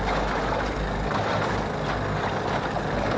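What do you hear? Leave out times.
Small aluminum jon boat rocking on swells, with water slapping irregularly against its hull over a steady low rumble.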